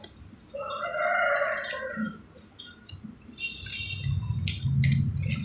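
Stiff plastic wire strips clicking and rustling as they are bent and tucked into a woven plastic bag, with low bumps of handling noise near the end. About half a second in, a call of about a second sounds in the background, louder than the handling.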